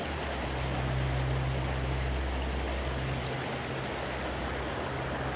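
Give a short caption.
Mountain stream rushing over rocks, a steady even rush of water.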